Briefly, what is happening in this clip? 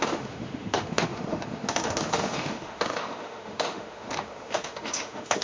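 Small plastic spinning tops spinning on a hard tabletop, making a dense, irregular clatter of clicks and rattles.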